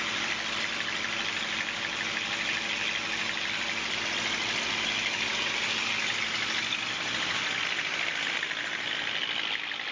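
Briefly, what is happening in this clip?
Diesel engine of a river express boat idling steadily, a loud hum of several steady tones.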